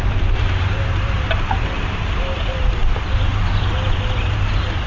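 Outdoor ambience: a low steady rumble, faint short calls from a distant bird repeating every half second or so, and a single light click about one and a half seconds in.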